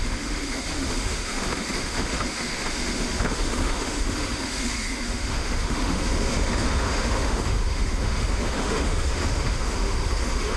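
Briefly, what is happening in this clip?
Mountain bike descending a dirt jump trail: wind rushing over the action camera's microphone and tyres rolling on dirt, with occasional knocks and rattles from the bike.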